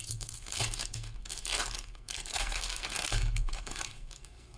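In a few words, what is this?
card pack wrapper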